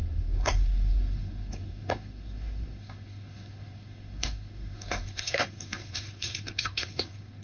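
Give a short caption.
Clicks and taps of a plastic clamshell handheld game console being handled.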